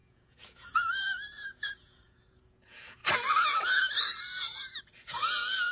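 High-pitched wavering squeal in three bursts, the middle one loudest and rougher, each rising and falling in pitch.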